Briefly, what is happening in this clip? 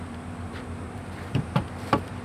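A horse's hooves knocking on the wooden deck of a small trail bridge: a handful of irregular hollow clomps.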